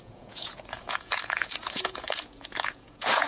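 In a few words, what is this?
card pack wrapper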